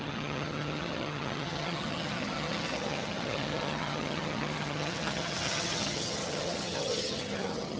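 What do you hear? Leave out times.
A pack of speedway saloon cars racing on a dirt oval, several engines running hard at once.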